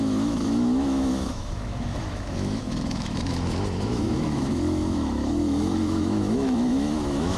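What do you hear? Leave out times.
Off-road dirt bike engine heard close up from onboard, revving up and down over and over with the throttle while riding, over a steady low rumble.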